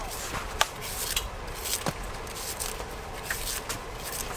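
Long knife blade shaving the fibrous husk off a young coconut: repeated short scraping cuts, with an occasional sharp click as the blade strikes.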